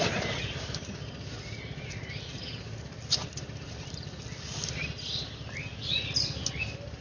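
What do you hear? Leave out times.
Small birds chirping in the background.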